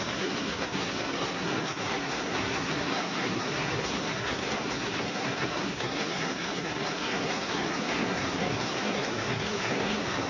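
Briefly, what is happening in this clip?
Double-width jacquard rapier loom running at speed: a loud, steady mechanical clatter of rapid repeated beats that goes on without a break.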